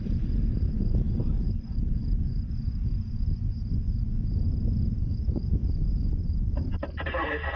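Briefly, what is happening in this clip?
Wind buffeting the microphone in a steady low rumble, with a continuous high-pitched trill of insects in the grass underneath it.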